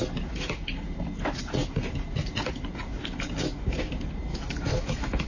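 Close-miked chewing and lip smacking while eating spoonfuls of spicy braised fish, irregular wet clicks about twice a second. The sound cuts off suddenly near the end.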